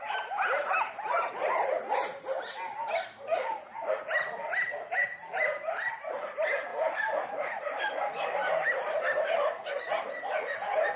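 Dogs yipping and whining at play, a dense, unbroken run of short high-pitched calls.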